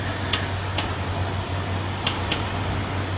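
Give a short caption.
Computer mouse clicking the on-screen pan-tilt-zoom controls of a security camera recorder: sharp single clicks, some in quick pairs, spaced irregularly, over a faint low steady hum.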